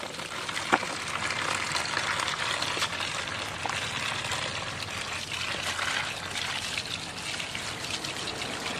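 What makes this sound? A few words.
running water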